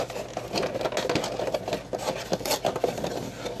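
Cardboard box being handled and torn a little further: irregular crackles, scrapes and rustles of paperboard.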